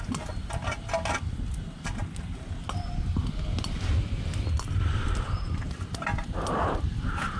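Open wood fire crackling with scattered sharp pops, along with light clinks and rustles as an enamel mug, pot and cloth are handled beside it.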